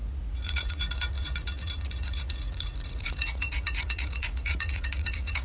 Sound effects > Objects / House appliances
Soda can pop tab (mimicked using metal mint container box)
Made this sound using a mint container metal box with candy crumbs inside and shaking it. I was trying to mimic the sound of a soda pop tab stuck inside the can. Recorded with iphone 16 pro max and in quiet room.
box, can, cap, pop, poptab